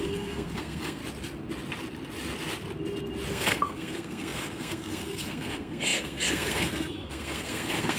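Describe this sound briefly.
Plastic bag rustling and crinkling as hands open it and handle the chunks of red khadi inside, with irregular crackles and a few short knocks.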